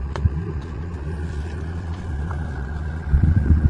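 Wind rumbling steadily on the microphone, with stronger gusts buffeting it near the end. There is one faint click about a third of a second in.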